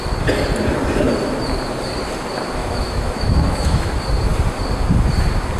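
A cricket chirping, a short high chirp repeating about twice a second, over a low steady room rumble, with a couple of soft knocks from papers being handled at the lectern.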